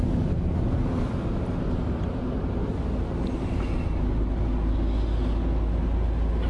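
Car driving on a rural road, heard from inside the cabin: steady engine and tyre rumble, with a deep rumble growing heavier about halfway through.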